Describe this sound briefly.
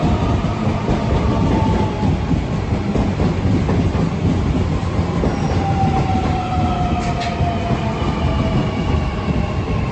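Sydney Trains Millennium (M-set) double-deck electric train pulling in alongside and slowing.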